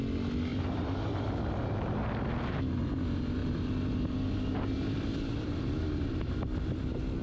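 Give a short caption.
Yamaha motorcycle's engine under way.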